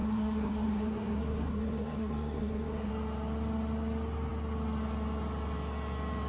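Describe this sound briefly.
JCB JS205 excavator's diesel engine running close to the microphone as the arm digs and lifts a bucket of wet sand.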